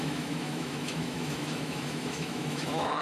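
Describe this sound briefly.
A hen talking.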